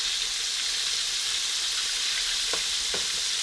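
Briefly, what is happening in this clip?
Floured buttermilk chicken deep-frying in a Dutch pot of hot oil: a steady sizzle.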